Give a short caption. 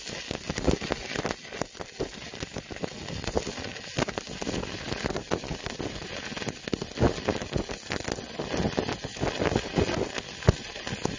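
Stick-welding arc burning a 3.25 mm E6013 electrode at 130 amps from a Paton ECO 200 inverter welder: a continuous crackling sizzle.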